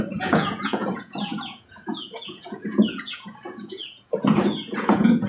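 Newborn piglets squeaking and grunting: a steady run of short, high squeaks that fall in pitch, with lower grunts and rustling that are loudest at the start and again near the end.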